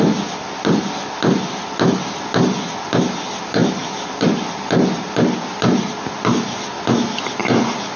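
Stylus tapping and sliding on an interactive whiteboard screen as small circles are drawn one after another: a steady run of short, light strokes, about two a second.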